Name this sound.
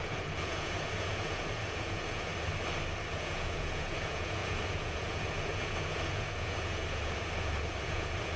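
car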